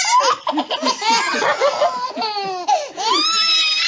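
A baby laughing in repeated bursts, with a goat kid bleating close by; a long, high call begins near the end.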